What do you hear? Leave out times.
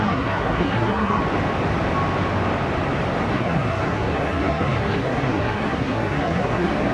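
Jet airliner engines at takeoff power during a departure roll.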